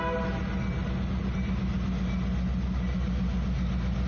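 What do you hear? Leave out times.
Indiana Harbor Belt diesel freight locomotives approaching and passing, their engines rumbling steadily, while the lead unit sounds its air horn.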